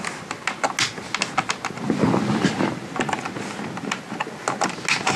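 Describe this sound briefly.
Irregular clicks and taps of a phone and its USB cable being handled and plugged in.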